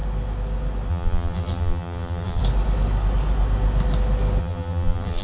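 Computer mouse clicking: five quick double ticks spread over a few seconds, each likely a button's press and release, over a faint steady hum and a thin high whine.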